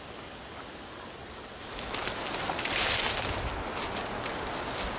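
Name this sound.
leopard claws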